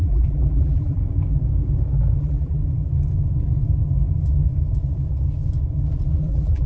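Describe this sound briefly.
Steady low rumble of a car driving, heard from inside the cabin.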